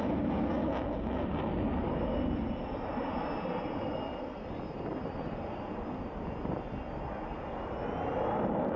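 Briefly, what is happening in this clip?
Jet noise from a Su-27 fighter's twin AL-31F turbofans as it flies a display overhead.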